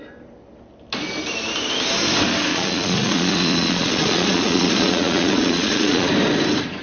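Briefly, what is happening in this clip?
Cordless drill boring pilot holes for lag screws into the wall behind a steel barn-door track.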